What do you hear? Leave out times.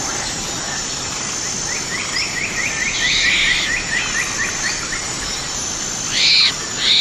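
Birds calling.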